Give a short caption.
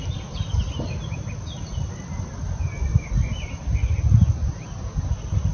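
Outdoor ambience of steady high-pitched insect chirring, with short bird chirps scattered through it. Irregular low rumbles on the microphone come and go and are the loudest moments.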